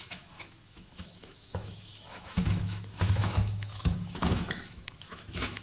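A husked corn cob bumping and scraping against the sides and floor of a cardboard box as it is picked up and moved about: irregular knocks and rustles.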